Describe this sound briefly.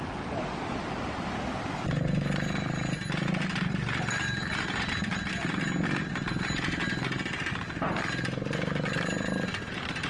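Bicycles ridden over a rough dirt lane, rattling, with wind on the microphone.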